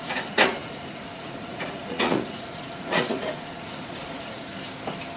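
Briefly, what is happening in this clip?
Sheet-metal side panel of a laboratory water still being handled and taken off.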